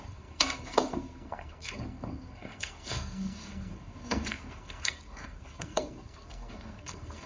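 Two people eating spicy Korean noodles close to the microphone: slurping and chewing, with scattered short clicks and smacks.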